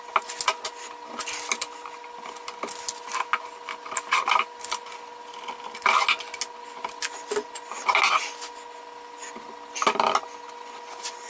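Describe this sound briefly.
Pneumatic air stapler firing staples into the boards of a wooden pallet in several quick runs of shots, with knocks and scrapes of the wooden parts being moved on the bench in between.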